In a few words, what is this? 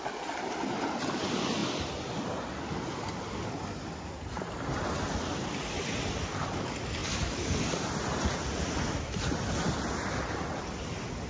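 ocean waves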